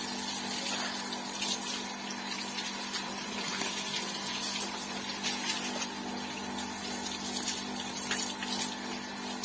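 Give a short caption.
Water from a garden hose spraying and splashing over a motorcycle and the wet concrete beneath it, over a steady hum.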